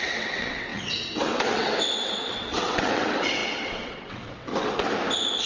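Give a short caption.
Squash rally: a squash ball struck again and again by rackets and hitting the court walls, a string of sharp knocks, with short high squeaks between them.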